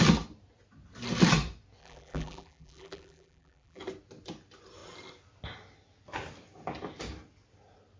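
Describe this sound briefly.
Vintage New Home SKY electric sewing machine stitching through thick leather.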